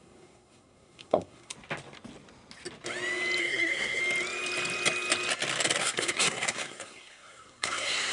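Electric hand mixer whipping cream in a glass bowl. After a few clicks and knocks, the motor starts about two and a half seconds in with a steady high whine. The whine steps up in pitch twice as the speed rises, then winds down near the end.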